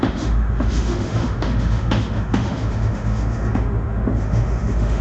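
Chalk writing on a chalkboard: a run of short scratching strokes and light taps as a word is written out by hand.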